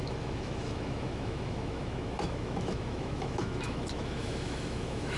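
Steady low rumble of a semi truck's diesel engine idling, heard from inside the cab. A few sharp clicks come in the middle, the loudest about two seconds in.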